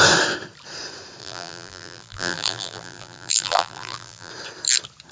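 Water splashing as a hooked carp thrashes in shallow water, with a loud splash just after the start and a few short, sharp splashes later on. A few quick clicks come near the end.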